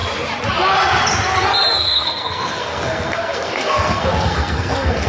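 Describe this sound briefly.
A basketball dribbling on a hardwood gymnasium floor during play, with shouting voices from players and spectators rising and falling around it.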